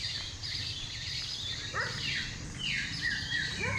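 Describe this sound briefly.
Wild birds chirping in quick series of high notes, in three bouts.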